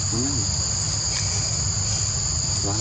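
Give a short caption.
Forest insects droning in a steady, high-pitched chorus over a low rumble.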